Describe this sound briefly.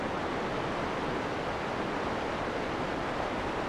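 River rapids rushing steadily.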